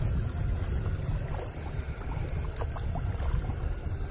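Wind buffeting the microphone with a steady low rumble, over small waves lapping in shallow water and a few faint ticks.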